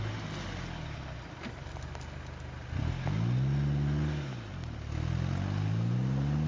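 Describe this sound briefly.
Toyota 4x4 pickup's engine revved up and down again and again under load as it tries to climb a steep muddy step. The revving comes in two long spells with quieter running in between.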